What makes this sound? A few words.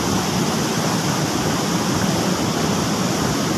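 waterfall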